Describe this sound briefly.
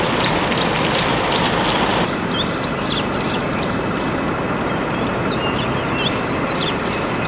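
Many short, high chirping calls scattered over a steady outdoor hiss.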